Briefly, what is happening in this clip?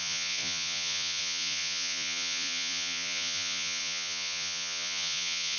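Chicken pieces and ground spices frying in hot oil in a nonstick pan, a steady sizzle, while a spatula stirs them through.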